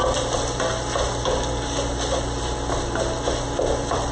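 Italian sausage sizzling steadily as it browns in an enameled cast iron Dutch oven, with light scattered clicks of a utensil against the pot and a couple of sharper clicks near the end.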